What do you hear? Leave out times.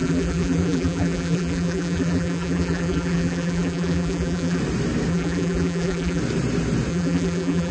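Walter Helitronic Mini Power CNC tool and cutter grinder running: a steady mechanical whir and hiss with a low hum underneath, unchanging throughout.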